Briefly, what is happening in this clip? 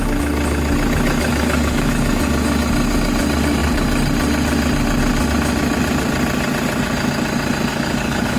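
Toyota 1KD-FTV four-cylinder turbodiesel engine idling steadily, its accessory belt and pulleys turning, with a new alternator pulley fitted to cure a sucking sound at shutdown.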